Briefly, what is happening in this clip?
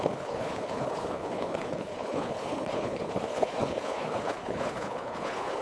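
Kite buggy rolling across firm beach sand, heard from a camera on its front yoke: a steady rush of wind on the microphone and wheel noise, with a few light clicks.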